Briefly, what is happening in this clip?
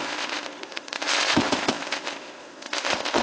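A 2-inch, 100-shot fireworks cake firing continuously.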